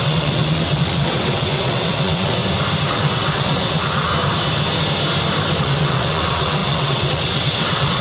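Black metal band playing live: distorted electric guitar and drum kit merged into one dense, unbroken wall of noise, loud and distorted in the recording.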